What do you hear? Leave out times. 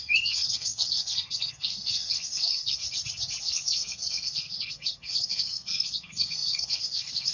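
Bird-lure (pikat) recording of many small birds: a dense, continuous high-pitched chatter of rapid ticks and trills.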